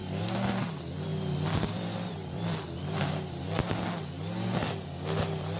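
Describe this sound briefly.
Petrol brush cutter engine running at working speed, its note wavering.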